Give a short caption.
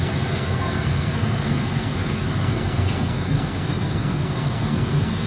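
Vehicle running with a low hum and a faint steady high whine, the noise growing gradually louder.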